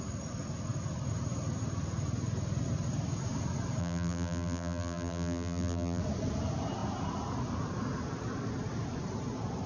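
Low, unsteady rumble of wind buffeting the microphone, over a constant high-pitched insect drone.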